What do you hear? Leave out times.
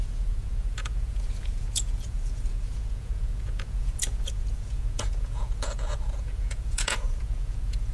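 Scattered small, sharp metallic clicks and ticks of small repair tools on the tiny screws and metal bracket inside an iPhone 11 Pro Max.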